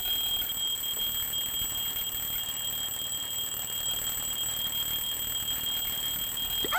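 An alarm clock ringing, a loud, steady, shrill ring that runs for about seven seconds and cuts off near the end, when a child's voice rises and falls.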